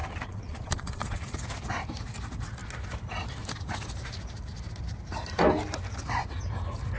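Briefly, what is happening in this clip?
Knife cutting and scraping along a sea bass carcass laid on a towel.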